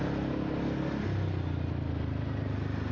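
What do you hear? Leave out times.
Honda Forza 300 scooter's single-cylinder engine running at low revs through an aftermarket exhaust while rolling in slow traffic.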